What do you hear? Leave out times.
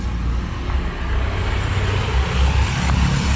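City street traffic: cars and other vehicles driving by.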